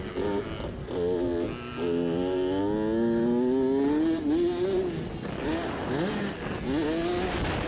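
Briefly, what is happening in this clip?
Small youth dirt bike engine revving hard, as heard from the bike itself. Its pitch climbs and drops back several times as the rider works the throttle and gears.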